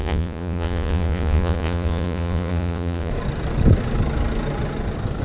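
Steady low rumble of a bicycle riding over city paving, with a few light rattles and a single knock about four seconds in.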